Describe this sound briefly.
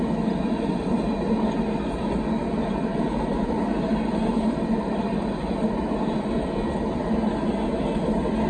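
Union Pacific freight train's covered grain hopper cars rolling past with steady wheel-on-rail noise.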